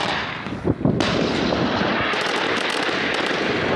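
Field sound of a live-fire military exercise: a dense, continuous roar of gunfire and battlefield noise with crackling shots and a sharp bang about a second in.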